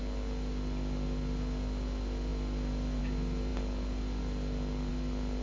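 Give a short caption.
Steady electrical hum over an even hiss: the background noise of the recording.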